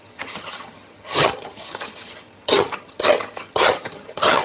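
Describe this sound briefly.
A thin, freshly sharpened handmade knife with a 17-degree edge slicing through sheets of paper and strips of cardboard.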